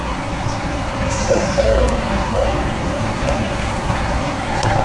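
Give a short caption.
A dove cooing.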